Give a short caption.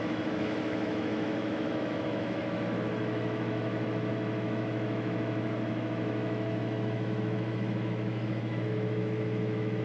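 Tractor engine running steadily under load, heard from inside the cab while pulling a seed drill across the field.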